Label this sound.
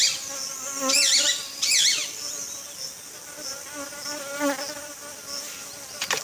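insect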